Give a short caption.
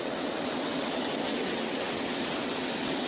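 EN57 electric multiple unit running into the station along the platform.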